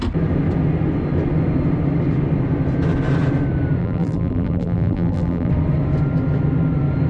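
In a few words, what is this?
tractor engine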